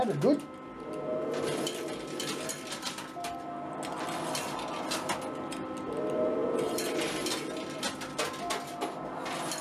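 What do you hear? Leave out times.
Coins fed in quick succession into an arcade coin pusher, clinking and clattering as they drop through the machine onto the coin-covered playfield, over a steady din of arcade machines.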